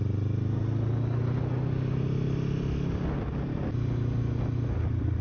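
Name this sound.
motorcycle engine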